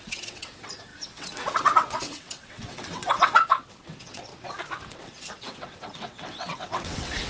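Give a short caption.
Farm poultry calling.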